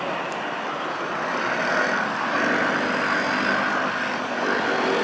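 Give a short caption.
Trams on street track.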